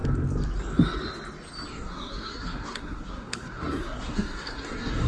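Outdoor ambience of small birds chirping over a low rumble, with one sharp knock about half a second in.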